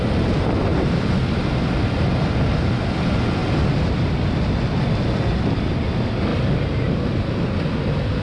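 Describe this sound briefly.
Steady loud wind rush on the camera microphone while riding a Yamaha motorcycle at highway speed, with the engine and tyre noise underneath.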